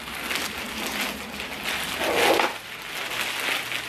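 Plastic wrap crinkling and cardboard rustling as a wrapped doormat is pulled from its shipping box and handled, in irregular swells, loudest about two seconds in.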